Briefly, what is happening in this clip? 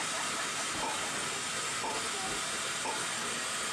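Stanier Black Five steam locomotive 45212 standing at the platform.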